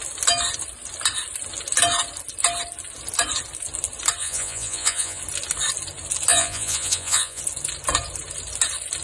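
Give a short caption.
Steak frying in butter in a stainless-steel pan: a faint steady sizzle.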